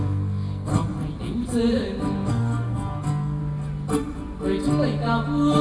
Protest, Hakka singer, Zoom H4n+ Soundman OKM II
台北市 (Taipei City), 中華民國, 26 May